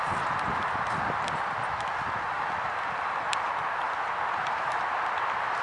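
Horse cantering on an arena sand surface, its hoofbeats dull thuds heard mostly in the first second or so, over a steady hiss.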